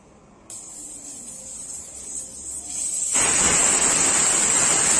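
Air hissing out of a motorcycle tyre's valve as the tyre is let down. A thin hiss starts under a second in, then about three seconds in it turns into a much louder, full rush of air.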